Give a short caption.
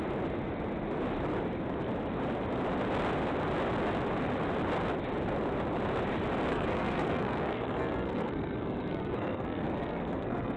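RC model airplane's motor and propeller running steadily, heard from a camera on board, with loud wind rush over the microphone. A faint motor tone drifts slightly in pitch under the noise.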